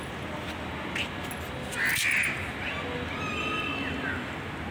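A crow gives one harsh caw about two seconds in, followed by a fainter drawn-out pitched call.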